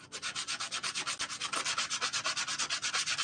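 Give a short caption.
Sandpaper rubbed by hand on a small wooden block with quick back-and-forth strokes.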